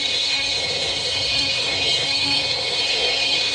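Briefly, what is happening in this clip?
AC TIG welding arc on thin-wall aluminum tubing, a steady high-pitched buzz from the welder running at about 100 Hz AC frequency.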